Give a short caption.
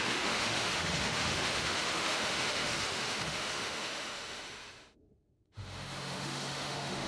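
A low rumble like thunder.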